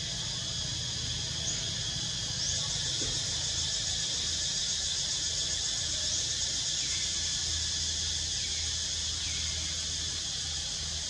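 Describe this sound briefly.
Steady high-pitched insect chorus.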